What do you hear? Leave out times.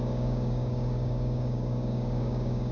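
Cirrus SR22 light aircraft's six-cylinder piston engine and propeller running at a steady setting, a constant low drone heard in the cockpit.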